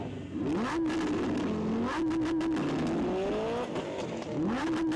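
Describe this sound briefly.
Lamborghini V10 revved hard over and over.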